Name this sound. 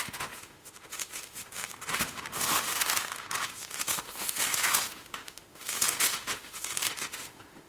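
book pages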